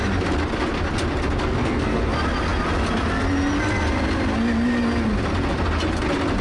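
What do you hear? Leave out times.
Rally car at full speed on a gravel stage, heard from inside the cabin: the engine revs rise and fall several times as it is driven hard, over a constant din of tyre and gravel road noise.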